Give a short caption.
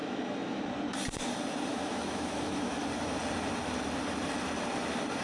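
TIG welder arc on steel plates.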